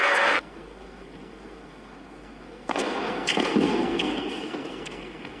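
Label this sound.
tennis rally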